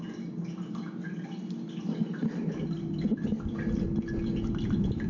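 Hot cooking oil crackling faintly in a frying pan, with many small pops, over a steady hum from a running kitchen appliance.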